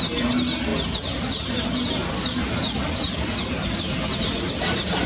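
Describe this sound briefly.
Small birds chirping in the canopy.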